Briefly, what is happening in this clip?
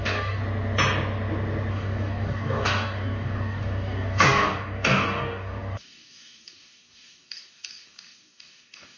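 Yanmar B37 mini excavator's diesel engine running, with hydraulic whine coming and going as the arm and bucket move and sharp metal clanks as the bucket is picked up on the quick-change coupler.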